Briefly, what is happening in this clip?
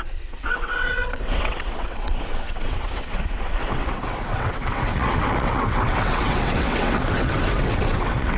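Wind rushing over the action-camera microphone as a mountain bike descends a loose, rocky gravel trail at speed, with the tyres grinding over stones and occasional knocks from the bike hitting rocks.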